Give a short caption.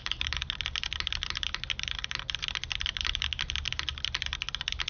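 Custom mechanical keyboard with Cherry MX Black linear switches on a full aluminium plate, GMK keycaps and no foam, being typed on. A few short bursts of keystrokes with pauses between them.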